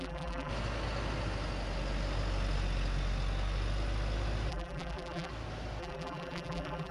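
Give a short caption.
Engine of a heavily loaded log truck labouring steadily as it climbs a steep dirt slope under a full load of acacia logs.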